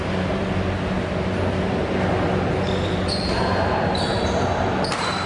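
Badminton rally in a large hall: sharp racket strikes on the shuttlecock, roughly one a second, begin about halfway through, over a steady low hum and background chatter.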